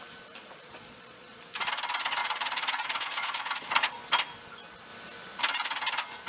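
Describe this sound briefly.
Underfloor control gear of an Ichibata Electric Railway 3000 series electric train operating, its bank of contactors switching in and out.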